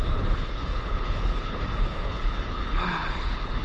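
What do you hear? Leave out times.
Wind buffeting an action camera's microphone over the rush of surf and whitewater as a stand-up paddleboard rides a wave.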